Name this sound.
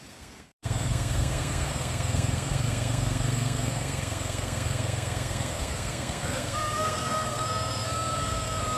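rooster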